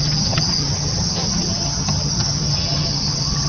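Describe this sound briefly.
A chorus of insects making a steady, high-pitched drone without a break.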